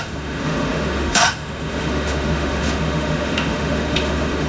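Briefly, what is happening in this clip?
Sledgehammer blows on a steel drift set in a red-hot hammer head on the anvil, opening the hammer's eye.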